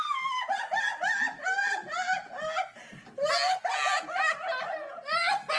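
A woman laughing in repeated high-pitched bursts.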